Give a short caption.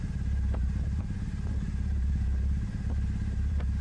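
Triumph Bonneville SE's air-cooled parallel-twin engine idling steadily through freshly fitted AELLA slip-on mufflers, with a deep, even exhaust note.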